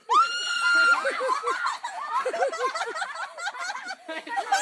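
A girl's long, high-pitched scream, then a run of short, rapid shrieks and laughter.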